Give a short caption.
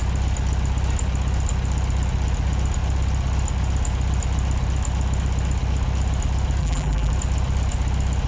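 A steady low hum with a faint high-pitched whine above it, unchanging throughout.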